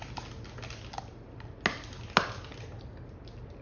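A wolfdog crunching a hard stick-shaped dog chew with its teeth: scattered light clicks, then two sharp cracks about half a second apart, about two seconds in. The treat is very hard and snaps as it is bitten.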